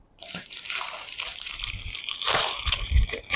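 Clear plastic packaging crinkling and rustling as a saree packed in it is picked up and handled, starting about half a second in, with sharper crackles near the end.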